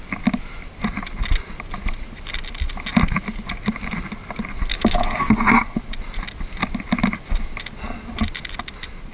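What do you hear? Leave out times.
Irregular scraping, rustling and knocking of a climber's gloved hands, boots and clothing against rock, picked up close by a body-worn camera.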